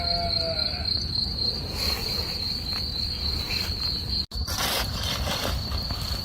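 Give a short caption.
A steady high-pitched insect chirring.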